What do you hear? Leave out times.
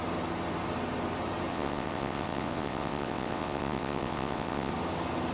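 Richpeace four-head CNC sewing machine stitching quilted patterns into fiber-filled jacket panels: a steady mechanical hum of the running sewing heads and moving frames. It grows louder for three long stretches and eases back in between.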